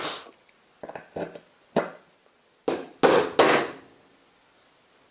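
Claw hammer striking a carriage bolt to seat it in a hole through a plywood crosscut-sled base. About ten sharp knocks in irregular groups, loudest around three seconds in and near the end.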